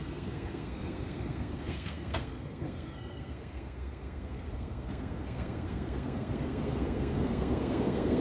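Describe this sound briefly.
Westinghouse R68 subway train running past along a station platform, wheels rumbling and clacking on the rails.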